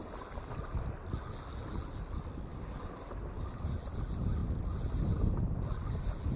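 Spinning fishing reel being cranked, its handle turned to retrieve the line, giving a continuous mechanical gear sound.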